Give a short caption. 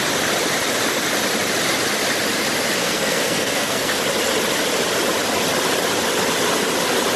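Rushing water of a rocky stream running over boulders and a small waterfall spilling into a pool, as a steady, even rushing noise.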